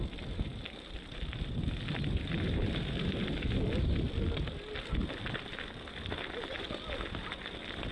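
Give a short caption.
Bicycle riding down a dirt-and-gravel trail: tyres crunching and crackling over the loose surface, with small rattles and clicks from the bike and wind rumbling on the microphone.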